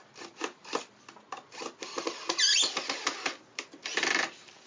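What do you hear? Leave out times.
Cordless drill working into the wooden top of a nuc box: short drill runs and knocks of wood and tool handling.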